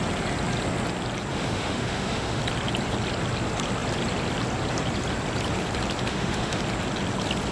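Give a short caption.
Water running steadily over rocks into a shallow bird-bath pool, with house sparrows and European starlings splashing as they bathe. A few brief high chirps are heard over the water.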